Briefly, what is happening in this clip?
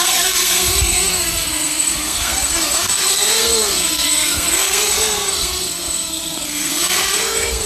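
Hubsan X4 micro quadcopter's propellers buzzing, the pitch wavering up and down as the throttle changes. Low dull thumps come through now and then.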